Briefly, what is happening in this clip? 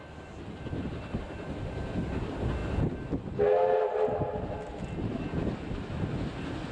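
Heritage train sounding a short chord blast of its horn.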